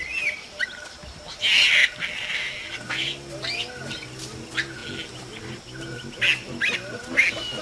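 Olive baboons calling: a young baboon's high-pitched squeals and chirps repeat throughout, each dropping in pitch, with one louder squeal near two seconds in. Lower pitched calls from the adults run from about three seconds to near the end.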